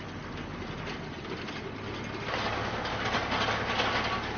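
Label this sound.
tractor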